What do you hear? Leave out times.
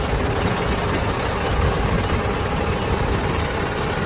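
Scania tractor unit's diesel engine running as it reverses under the trailer and shunts, with a reversing beeper.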